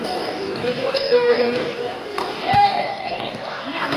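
A basketball bouncing and hitting the hardwood during play in a large indoor hall, with a few sharp thuds, one a little over two seconds in, another just after and one at the very end. Players' voices run underneath.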